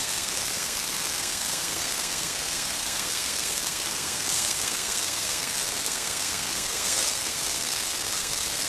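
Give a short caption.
Handheld angle grinder grinding down steel rebar: a loud, steady, unbroken grinding noise, swelling briefly now and then. The grinder is flattening the sides of a welded rebar cage so a metal plate will sit flush on it.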